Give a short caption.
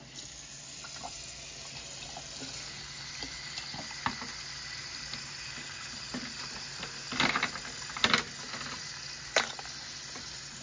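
Tap water running into a stainless steel bowl of ice cubes.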